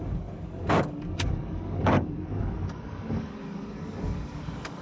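Windshield wipers of a 1982 Ford F150 sweeping across the wet glass, driven by the wiper motor under a junkyard wiper control module that is working, with two louder swishes about a second apart.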